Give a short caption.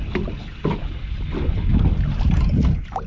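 Small boat drifting on calm water: an uneven low rumble of wind and water against the hull, with scattered light knocks and clicks.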